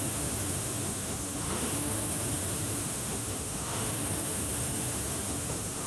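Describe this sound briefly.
Concept2 rowing machine's air-resistance flywheel spinning.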